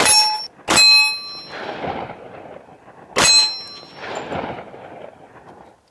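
.45 ACP pistol shots striking a 1/2-inch AR500 steel plate target, each hit ringing the steel with a clear clang. Three shots come quickly, under a second apart, then a fourth about two seconds later; the last two trail off in a lingering echo.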